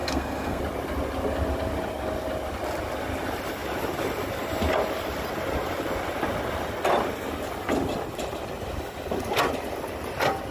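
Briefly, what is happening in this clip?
Cat 312B hydraulic excavator's diesel engine running under load, its pitch rising and falling as it digs soil and swings to load a dump truck. Several sharp knocks come from the bucket working and soil dropping into the truck bed.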